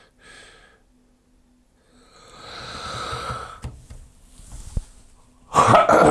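A man with a cold making breathing noises: a long, audible breath out, then a short loud cough near the end.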